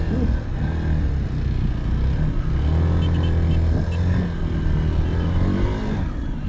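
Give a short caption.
Single-cylinder Hero Xpulse 200 motorcycle engine revving up and easing off again and again as it is ridden through sand, its pitch rising and falling with the throttle.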